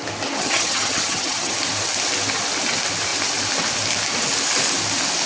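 Chopped onions sizzling as they are tipped into hot oil in a steel kadhai; the frying hiss comes up about half a second in and then holds steady.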